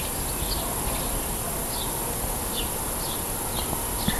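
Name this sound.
bird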